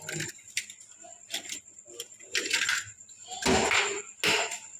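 An eggshell being cracked and pried apart by hand over a stainless steel bowl: a series of small cracks and taps, the loudest about three and a half seconds in.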